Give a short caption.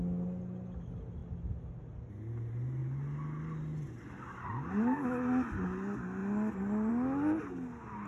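A drift car's engine pulls away, its revs climbing through the gears.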